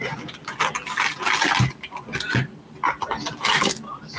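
Foil trading-card packs and a cardboard box being handled: short crinkly rustles and scrapes, with a couple of sharp light taps.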